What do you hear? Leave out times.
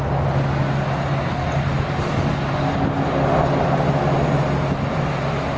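PZL W-3A Sokół twin-engine helicopter hovering low and moving forward to land: steady rotor and turbine noise with a constant low hum.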